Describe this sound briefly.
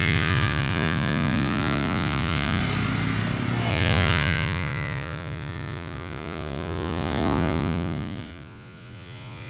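Bajaj Pulsar N125's 125cc single-cylinder engine being ridden hard around a tight track, its note rising and falling again and again as the bike accelerates and the revs drop.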